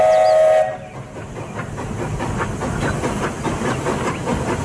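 Steam locomotive's chime whistle sounding a steady multi-note chord that stops about a second in, followed by the locomotive running past, chuffing and hissing steam.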